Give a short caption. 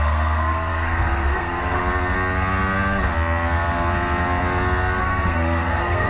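Kawasaki Ninja 400 parallel-twin engine on track.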